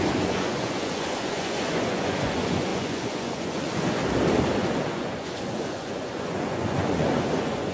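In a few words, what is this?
ocean surf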